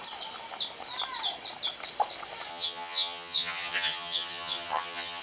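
Birds chirping in a steady run of short, high, falling notes, several a second, with a few lower calls about half a second in and a couple of light knocks.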